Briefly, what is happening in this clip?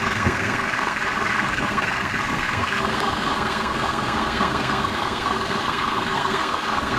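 Narrow-gauge diesel locomotive's engine running steadily at low speed, a constant hum with a low rumble beneath.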